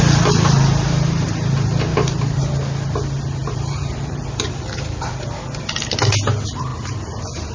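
Small gasoline generator engine of a Firman FPG1500L humming low and fading away over several seconds, with sharp metallic clicks and taps of a hand tool on the generator, several in quick succession a little before the end.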